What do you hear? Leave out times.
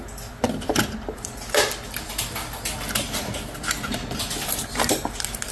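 Hands working with tools and wiring: scattered clicks, scrapes and rustling, busiest in two stretches early and mid-way, over a faint steady low hum.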